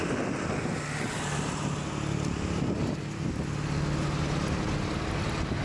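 Wind buffeting the microphone, with a pickup truck's engine running at a steady pitch as the truck drives past through the snow.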